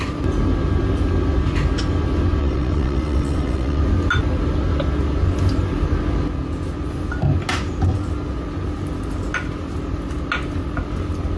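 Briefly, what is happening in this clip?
Kitchen prep sounds: a wooden spoon scraping and tapping against a small glass bowl, with scattered light clinks as seasonings and sauces go in and are stirred, over a steady low hum.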